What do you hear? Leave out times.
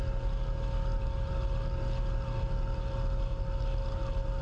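Harbour ferry's engines running: a loud, steady low rumble with a constant two-note hum above it.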